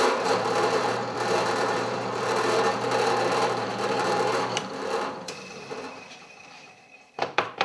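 Drill press running with its twist bit boring through plywood. The motor hum stops about five seconds in and the sound dies away, with a few clicks near the end.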